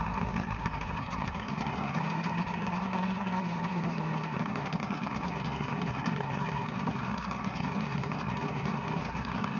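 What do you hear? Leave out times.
1994 Johnson 90 hp V4 two-stroke outboard running steadily on a flushing hose.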